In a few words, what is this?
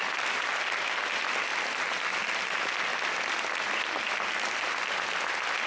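audience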